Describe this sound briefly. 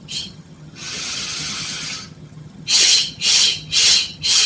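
A woman doing the yogic cleansing breath.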